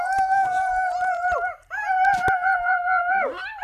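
A small dog howling: three long, drawn-out, steady-pitched howls, each about a second and a half, with short breaks between.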